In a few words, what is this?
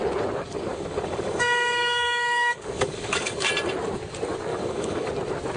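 horn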